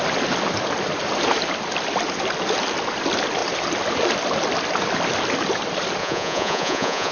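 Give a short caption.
Snowmelt-fed mountain river flowing over rocks: a steady wash of water with many small splashes and gurgles.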